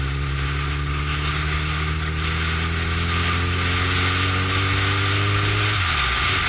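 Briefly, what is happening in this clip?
Honda CBR1100XX Blackbird's inline-four engine pulling under acceleration, its pitch climbing slowly through each gear.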